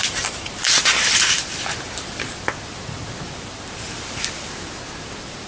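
Paper pages of a small hard-covered coloring book being handled and turned: a sharp rustle about a second in, then a few faint clicks and light rustles.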